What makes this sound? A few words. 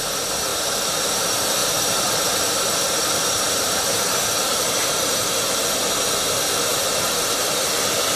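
camp stove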